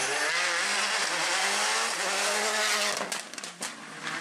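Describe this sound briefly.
Several rally cars, among them a Peugeot 207 S2000 and a Citroën Xsara WRC, taking corners one after another with engines revving up and down through the gears and tyres squealing.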